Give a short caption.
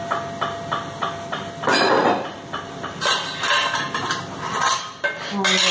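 Stainless steel vessels and tumblers clinking and clattering against one another and the dishwasher's wire rack as they are loaded into the upper rack. It is a run of sharp metallic knocks with short ringing.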